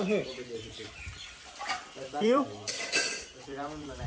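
Wordless voice sounds from the family group, including a quick rising squeal about two and a half seconds in. A brief clatter follows about three seconds in.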